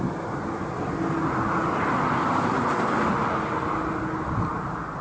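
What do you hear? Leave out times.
Steady rumble of a Boeing 747's four jet engines high overhead.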